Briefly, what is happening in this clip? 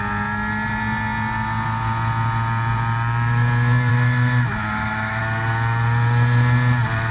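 Racing motorcycle engine at high revs, heard from on the bike.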